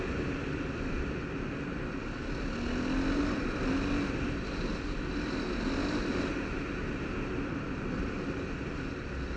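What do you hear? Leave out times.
KTM 530 rally motorcycle's single-cylinder four-stroke engine running under way on a gravel road, its note rising in pitch a few times as the rider accelerates. A heavy rush of wind on the camera's microphone runs under the engine.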